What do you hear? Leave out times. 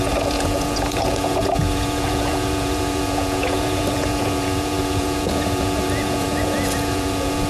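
Night ambience at a bush waterhole: a steady droning background with a few faint short chirps.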